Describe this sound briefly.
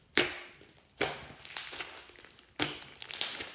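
Hands squeezing and kneading a big mass of slime: irregular bursts of squishing as the air pockets in it are pressed and pop, with a few quieter pauses.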